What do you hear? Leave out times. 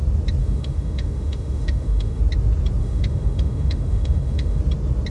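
Steady low road and engine rumble of a car being driven, heard from inside the cabin.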